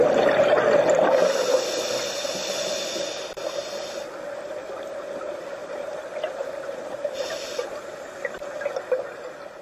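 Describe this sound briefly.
Scuba diver breathing through a regulator underwater: hissing inhalations alternating with longer bubbling exhalations, over a steady hum.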